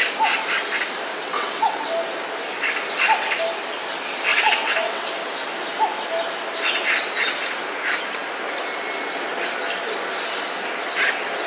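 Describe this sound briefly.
Woodland birdsong: several birds chirping over a steady hiss.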